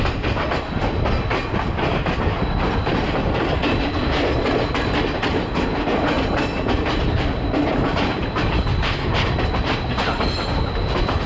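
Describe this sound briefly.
Sri Lanka Railways Class S12 diesel multiple unit running along the line, heard from an open window of the carriage. There is a continuous low rumble, a dense run of wheel clicks over the rail joints, and a faint steady high whine.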